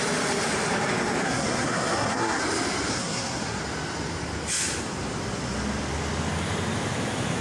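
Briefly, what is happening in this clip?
Road traffic at an intersection: truck and car engines idling and pulling away, their pitch rising and falling.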